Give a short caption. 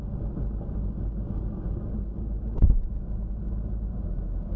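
Steady low rumble of a car's engine and cabin heard through a dashcam, with three short sharp knocks.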